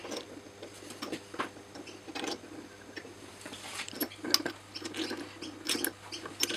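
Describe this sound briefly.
Hands fitting and turning the steel lock bolt and sliding T-handle in a cast-iron swivel bench vise base: irregular light metal clicks, taps and scrapes, steel on cast iron.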